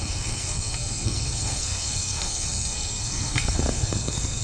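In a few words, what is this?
insects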